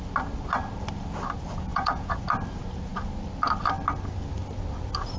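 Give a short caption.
Ratcheting wrench clicking in short, irregular runs of sharp clicks while the carburetor mounting nuts on a Farmall H are tightened.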